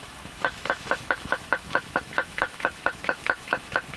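A knife slicing mushrooms on a block of wood: a fast, even run of about seventeen sharp taps, about five a second, as the blade strikes the wood with each slice.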